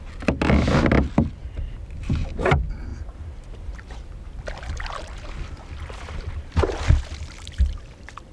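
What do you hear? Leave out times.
Irregular knocks, rustling and rushes of noise in a canoe while a fish is fought and reeled in, with wind buffeting the microphone in stretches.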